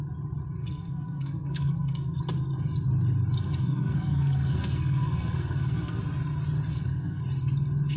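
Steady low rumble with a swell of hiss through the middle, under scattered light clicks and taps.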